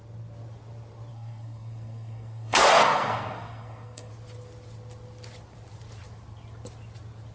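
A single shot from a 9mm Luger pistol: one sharp, loud report about two and a half seconds in, its echo dying away over about a second.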